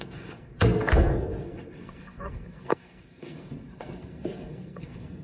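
A door closing with a loud double thud about half a second in, amid footsteps, followed a couple of seconds later by a single sharp click.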